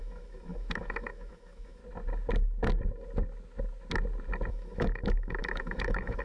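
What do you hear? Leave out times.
Off-road motorcycle engine running steadily at low speed over a rough, rocky trail, with frequent sharp knocks and clatter as the bike jolts over rocks.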